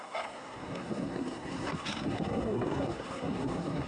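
A keepnet full of fish being lifted and emptied, with water running off the mesh and the netting rustling. The sound builds about a second in and eases near the end, with a few sharp clicks.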